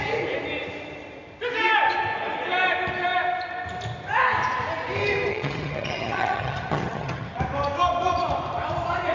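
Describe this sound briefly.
Futsal ball being kicked and bouncing on a sports-hall floor, with repeated sharp knocks, under players' and coaches' shouts echoing in a large indoor hall.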